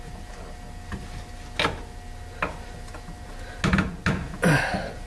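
Light metal clicks and clinks of steel mounting bolts being handled and fed through an air-spring bracket at a leaf-spring axle, a few scattered at first, then closer together and louder in the last second and a half.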